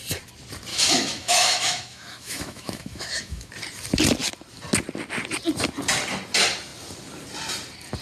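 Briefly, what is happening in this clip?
A child's voice making wordless play-fight noises, among scattered sharp knocks, thumps and rubbing from plush toys and a hand-held phone being handled on a leather sofa.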